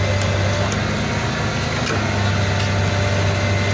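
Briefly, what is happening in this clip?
Komatsu PC200 hydraulic excavator's diesel engine running steadily under load as it digs, with a steady low hum.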